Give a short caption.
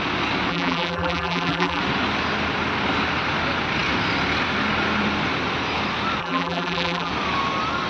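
Diesel engines of ACE hydra cranes running steadily under load while they lift a tanker body, a dense continuous engine noise.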